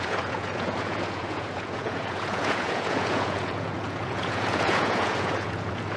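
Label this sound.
river waves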